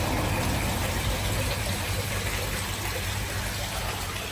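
Steady splashing and trickling of water falling onto a koi pond's surface, with a low rumble underneath.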